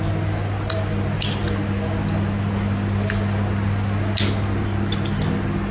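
Eating sounds: soft chewing and a few light clicks of wooden chopsticks against ceramic dishes and a rice bowl, over a steady low hum.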